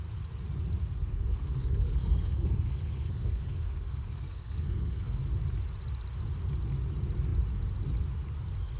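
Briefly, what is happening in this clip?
Night insects trilling steadily at a high pitch.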